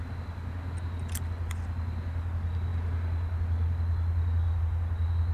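Norfolk Southern diesel locomotive approaching, its low engine drone growing steadily louder.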